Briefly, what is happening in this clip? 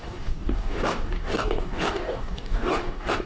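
Shaved ice coated in milk powder being bitten and chewed close to the microphone: a dense, irregular run of crisp crunches.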